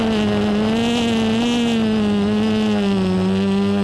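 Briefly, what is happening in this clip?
Multirotor drone's electric motors and propellers humming loudly and steadily close to the onboard camera, the pitch dipping and rising briefly now and then as the motor speeds are adjusted in flight.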